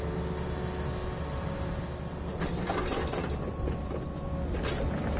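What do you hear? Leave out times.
Excavator working, its diesel engine running steadily with a low hum.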